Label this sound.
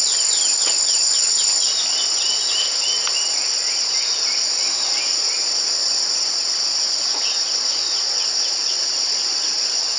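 insects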